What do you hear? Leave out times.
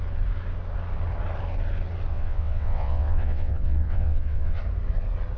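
Cessna O-2A Skymaster's twin push-pull piston engines and propellers droning in flight as the plane flies toward the listener, under a heavy low rumble.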